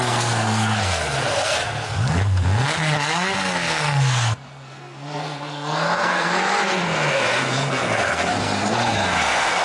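Rally car engines at high revs on a snowy stage. The Skoda hatchback's engine holds steady, then its revs drop and flick up and down several times as it goes through a corner. After a sudden cut about halfway through, a second rally car's engine comes in quieter, then rises and wavers as the car approaches.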